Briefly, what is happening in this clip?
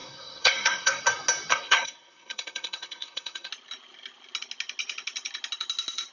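Chipping hammer knocking slag off a fresh stick weld around a steel pipe nipple, in bursts of rapid metallic taps with short pauses between.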